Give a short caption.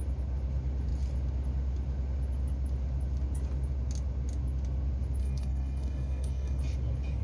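Steady low drone of a semi-trailer truck's engine and road noise heard from inside the cab while cruising on the highway.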